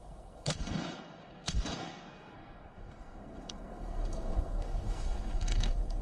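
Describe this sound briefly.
Three shotgun shots at ducks.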